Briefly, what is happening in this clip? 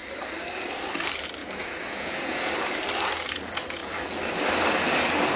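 Plastic toy trucks rolling across rough concrete: a gritty rattling scrape of hard plastic wheels.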